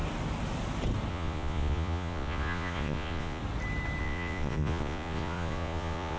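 Outdoor ambience with a steady low rumble and two short knocks, about a second and about four and a half seconds in, the second one louder. Near the end a faint engine note rises in pitch and then holds, from a vehicle nearby.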